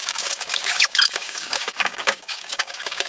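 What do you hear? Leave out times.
Cardboard box being opened by hand: a dense run of scraping, tearing and crackling as the packaging is worked open and a flap is pulled back.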